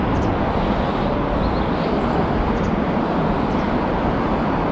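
Steady rushing of a fast-flowing, flooded river.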